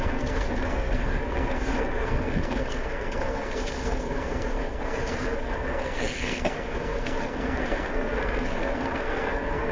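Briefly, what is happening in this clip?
Mountain bike riding along a dirt track: a steady rumble of tyres rolling over packed dirt and sand, with wind on the microphone.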